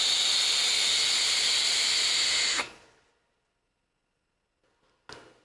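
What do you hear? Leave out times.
Long lung inhale through a Horizon Tech Arctic sub-ohm tank with a bottom turbo dual coil firing.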